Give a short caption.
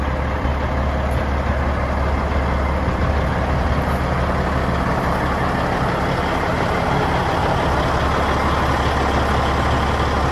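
Diesel engine of a 2001 Peterbilt 378 dump truck (CAT C15) running steadily with a low drone while the dump box stands raised.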